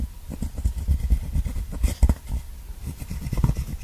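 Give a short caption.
Pressed eyeshadow being scraped and crumbled out of a plastic palette with a small pointed tool: dry scratching strokes and light clicks against the pans, over a low rumble of hands handling the palette.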